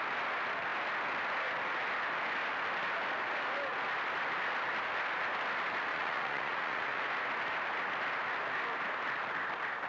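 Studio audience applauding steadily, a dense unbroken clapping that welcomes a comedian's entrance onto the stage.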